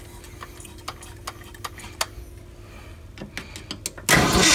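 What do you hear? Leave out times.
1969 AMC AMX V8 being started over and over.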